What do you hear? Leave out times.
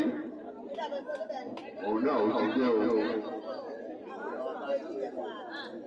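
Several people talking at once.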